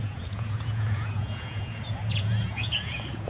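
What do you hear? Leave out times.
Outdoor farm ambience: faint, scattered bird chirps and calls over a low, steady rumble.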